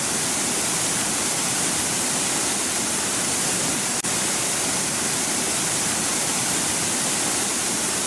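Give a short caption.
Water pouring over a stepped concrete weir and rushing down the river channel in high flow: a steady, loud rush of falling water. It changes abruptly several times between shots.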